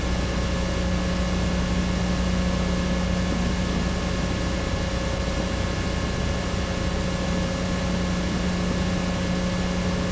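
Steady hiss with a constant electrical hum and nothing else, unchanging throughout: the noise floor of an old camcorder tape recording.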